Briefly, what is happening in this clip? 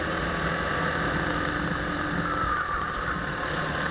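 Go-kart engine heard from the driver's seat while lapping, its pitch rising and falling with throttle through the straights and corners, over a steady noisy rush.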